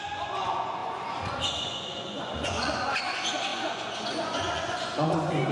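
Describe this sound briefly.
Basketball being dribbled on a gym floor, the bounces echoing in a large hall, under players' voices shouting on court.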